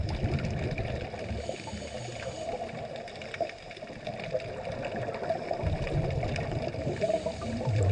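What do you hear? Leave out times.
A scuba diver's exhaled bubbles gurgling out of the regulator, recorded underwater.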